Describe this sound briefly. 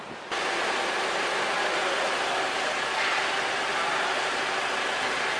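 Forklift engine running steadily with people talking in the background.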